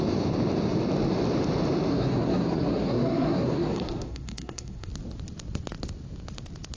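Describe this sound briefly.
A hand-held gas torch on a gas canister burns with a steady roar while lighting a pile of dry twigs.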